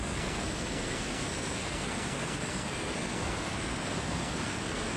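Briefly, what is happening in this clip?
Whitewater rapid heard from inside the run: a loud, steady rush of churning, falling water close to the kayak.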